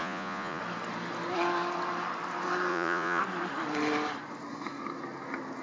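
Engine hum of a passing motor vehicle, a steady pitched drone with a rushing noise. The pitch drops and the noise falls away about four and a half seconds in.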